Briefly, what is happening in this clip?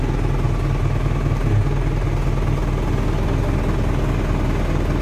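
Isuzu 4HG1 four-cylinder diesel engine idling steadily, heard from inside the truck's cab.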